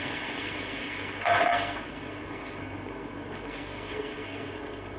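Silicone spatula stirring milk into a sizzling flour-and-oil roux in a frying pan, with a steady hiss that fades near the end. One sharp clink about one and a half seconds in.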